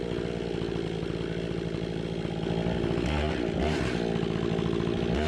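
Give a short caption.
Two-stroke gas chainsaw idling steadily.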